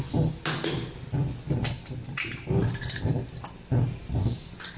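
Eggs being tapped and cracked against a glass bowl and the shells pulled apart: a run of short sharp clicks and light knocks, several a second, with soft low thuds between them.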